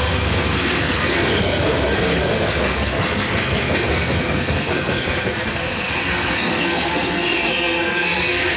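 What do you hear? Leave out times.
Freight cars rolling past close by: a steady loud rumble of steel wheels on rail with clickety-clack over the rail joints, and thin high wheel squeals that come and go.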